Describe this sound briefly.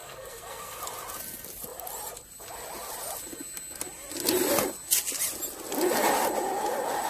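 Electric motors and gear trains of RC scale crawlers whining, the pitch wavering up and down with the throttle.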